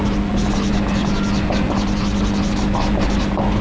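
Marker pen writing on a whiteboard: a run of short, faint strokes as a word is written out, over a steady low hum.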